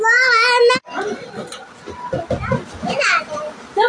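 Young children's high-pitched voices: a child calls out for about the first second, then it is quieter, with another short call a little after three seconds in.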